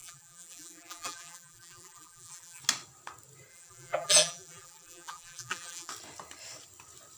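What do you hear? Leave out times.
Metal spoon scraping and clinking against a pan while spreading butter over a parotha: scattered light scrapes and taps.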